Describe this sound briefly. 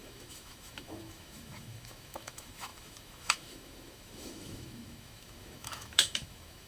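Scattered light clicks and taps of a plastic switch-and-socket board and its wires being handled.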